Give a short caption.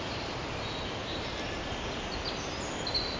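Forest birdsong: many short chirps and trilled phrases from several small birds over a steady background hiss.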